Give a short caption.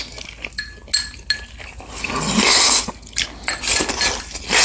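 Instant noodles slurped with chopsticks.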